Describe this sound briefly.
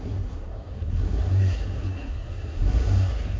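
Tough truck's engine running at low speed while it is backed up: a deep, uneven sound that swells and fades.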